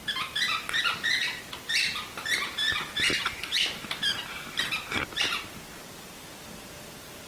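A dog chewing a squeaky plush toy: a quick, uneven run of short, high squeaks with a few soft knocks, stopping about five and a half seconds in.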